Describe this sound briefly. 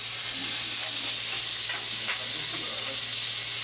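Hot oil sizzling in a frying pan on a gas burner: a steady, loud sizzle with scattered small crackles.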